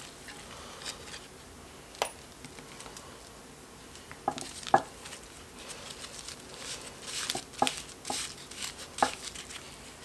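Scattered light metal clicks and knocks, about seven over several seconds, as gloved hands work the top plate casting loose from a vintage Kagen ring roller (ring stretcher), with faint rustling of plastic sheeting between them.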